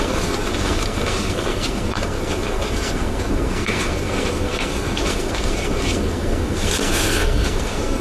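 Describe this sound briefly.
Dry, crumbly grey lumps crushed between the fingers over a bed of fine powder: scattered soft crackles and crunches with a few sharper snaps.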